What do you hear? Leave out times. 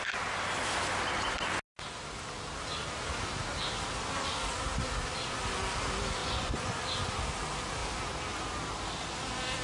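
Honeybees buzzing at a hive entrance, a steady hum of many bees flying in and out.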